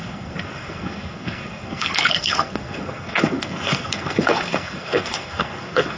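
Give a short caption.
Water dripping and splashing from a horse's muzzle back into a plastic stock tank as it lifts its head from drinking.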